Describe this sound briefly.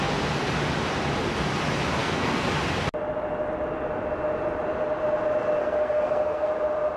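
Boeing 757-300's jet engines running at high power as it rolls along the runway, a dense rushing noise.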